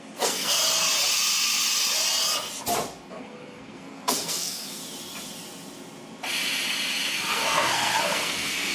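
Fadal CNC mill cutting a brass workpiece held on a rotary table, heard as a steady hiss that comes and goes. It runs for about two seconds, then there is a click, a short fading burst, and it runs steadily again from about six seconds in.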